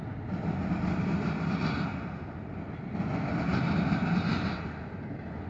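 Freight train of autorack cars rolling past: a steady rumble and rattle of steel wheels on rail, swelling and easing every few seconds.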